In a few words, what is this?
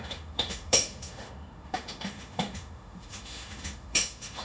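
metal clinks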